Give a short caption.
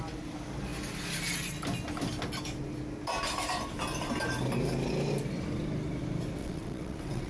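Thin steel kettle body and handle clinking and clicking against the copper arms of a foot-pedal spot welder as a handle is spot-welded on, with a steady low hum underneath.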